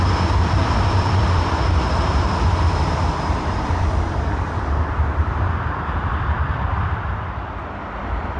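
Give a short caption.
Two coupled GWR Class 800 bi-mode trains passing on their underfloor diesel engines: a steady low hum with a high whine over it, growing as they approach and fading as they run into the distance.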